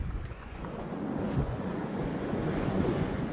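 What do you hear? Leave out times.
Wind buffeting the microphone and water washing past a sailboat's hull.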